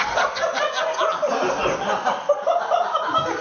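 A small group of men and women laughing and chuckling together at a joke's punchline.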